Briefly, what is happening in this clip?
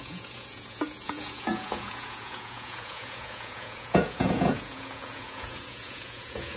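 Marinated chicken pieces and gizzards tipped from a bowl into a pot of frying onions and stirred with a wooden spoon: a steady sizzle under scattered knocks and scrapes against the pot.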